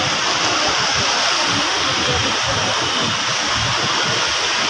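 A steady, even rushing noise at a constant level, with no distinct events.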